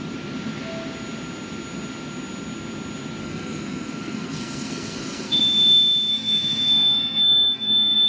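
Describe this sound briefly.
Pallet cleaning machine's drying blower running with a steady rush of air and a faint whistle.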